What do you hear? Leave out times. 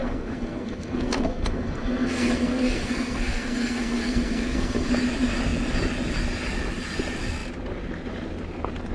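Santa Cruz 5010 mountain bike rolling along a dry, dusty dirt trail: steady tyre and wind noise with a low hum that drops out a few times, and occasional light clicks and rattles from the bike.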